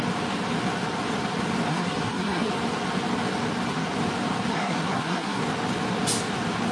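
Steady mechanical hum of a running household machine, with one brief high-pitched sound about six seconds in.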